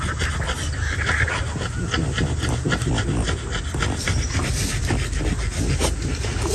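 Scissors snipping through a sheep's thick, matted wool, a string of short irregular clicks, over steady rapid panting breaths.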